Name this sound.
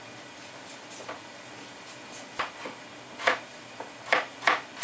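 kitchen knocks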